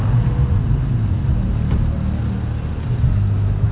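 City street traffic: the steady noise of vehicle engines running close by.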